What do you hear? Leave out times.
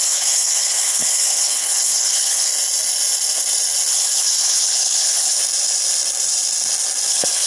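MIG welding arc running steadily with a hissing sizzle for a continuous weld bead.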